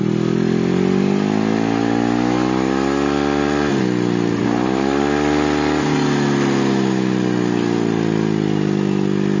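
Yamaha Aerox 155 scooter's single-cylinder engine revved hard through a rebuilt ROB1 aftermarket muffler, reworked for a deeper, bassier note. The revs climb over about four seconds, dip briefly and pick up again, then ease down and hold steady.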